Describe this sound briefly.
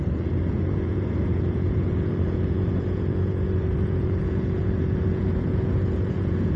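Motorcycle engine running while riding, with wind noise over the microphone.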